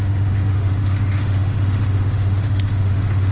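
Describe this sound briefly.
International 1256 tractor's turbocharged six-cylinder diesel engine running steadily under load as it pulls a disc harrow, with the disc gangs rattling and clattering through dry soil.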